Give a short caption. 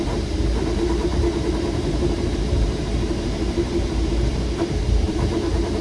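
Creality Ender 3 V3 KE 3D printer running a print.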